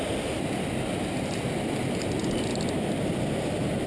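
Steady low rumble of wind buffeting a body-mounted camera's microphone, with a few faint ticks.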